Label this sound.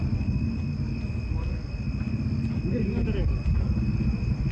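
ambience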